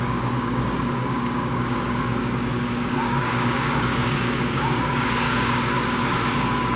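Bridgeport Series 1 CNC vertical mill running under its control, the X and Y axis servo motors driving the table through ball screws: a steady machine hum with a thin high whine that comes in about two and a half seconds in and steps up slightly about two seconds later.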